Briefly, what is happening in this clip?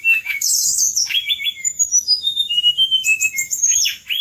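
Caged SRDC (sri rejeki dada coklat) songbird singing a long, rapid run of chirps, trills and short whistled phrases with only brief pauses, over a steady high-pitched tone.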